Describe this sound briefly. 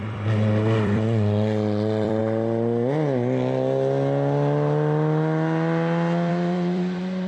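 Hillclimb race cars taking a hairpin one after another.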